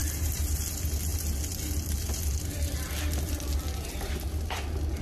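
Melted butter sizzling steadily in a nonstick frying pan on an electric stove, a fine crackling hiss over a steady low hum, with a short tick about four and a half seconds in.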